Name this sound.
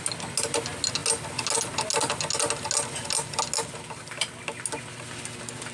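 wrench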